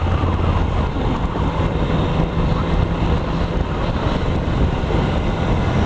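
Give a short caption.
Motorcycle engine running under way, its pitch rising and falling several times with throttle and gear changes, over a steady rush of noise.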